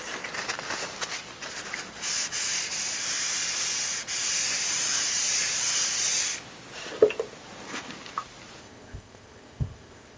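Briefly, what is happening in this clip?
Danish oil poured onto a bare walnut-and-maple board.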